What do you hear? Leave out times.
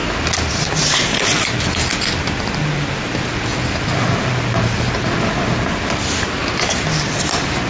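Origami paper being handled and creased by hand: faint, scattered crackles and small taps.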